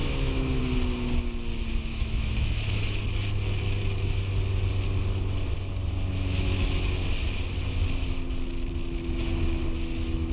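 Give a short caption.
Ferrari F430 Spider's V8 engine cruising steadily.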